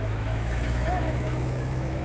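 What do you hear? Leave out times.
A motor vehicle's engine running with a steady low hum, over street noise.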